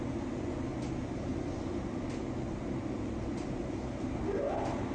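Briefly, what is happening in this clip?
Steady noise of a body-shop paint booth's ventilation running, with the hiss of a compressed-air paint spray gun laying on paint.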